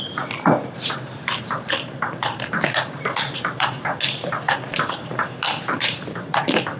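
Table tennis rally: a celluloid-type ball clicking off rubber-faced bats and the table top in a quick, even run of sharp ticks, with a couple of harder hits standing out.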